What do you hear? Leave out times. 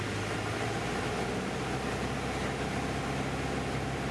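Single-engine Piper's piston engine and propeller droning steadily, heard inside the cockpit on final approach.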